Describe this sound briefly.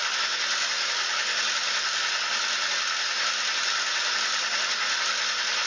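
Milling machine running steadily.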